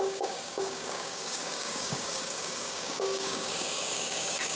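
Diced onion and green bell pepper sizzling in hot olive oil in a stainless steel pan while being stirred with a wooden spoon. The spoon knocks the pan three times in the first second and once about three seconds in, each a short ringing clink.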